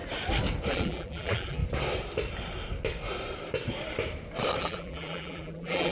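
Paintball gunfire heard from cover: scattered sharp pops and knocks at irregular intervals, some from markers firing and some from paintballs striking the wooden bunker, mixed with rustling from the crouching player.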